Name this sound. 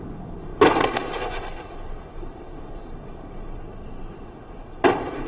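artillery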